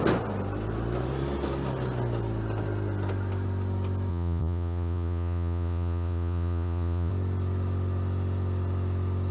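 Engine of a 2013 Polaris RZR 800 LE, a twin-cylinder four-stroke, running under the driver's control: its speed dips and rises over the first two seconds, then holds steady. One sharp knock about a third of a second in is the loudest sound.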